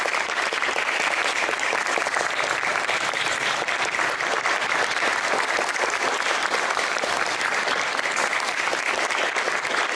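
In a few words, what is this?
applause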